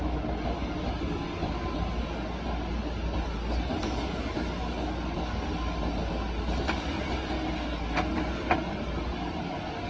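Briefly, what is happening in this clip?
JCB backhoe loader's diesel engine running steadily under hydraulic load as it digs and loads dirt.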